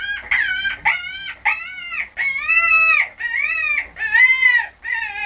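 A rabbit calling: a rapid series of about ten high, wailing squeals, each rising and then falling in pitch. The later squeals are longer and more drawn out.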